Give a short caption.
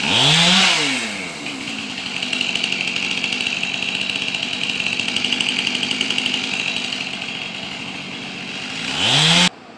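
Gas chainsaw revved over and over.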